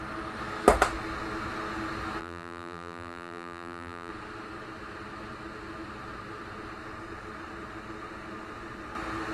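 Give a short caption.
Hot air rework station blowing steadily on a logic board.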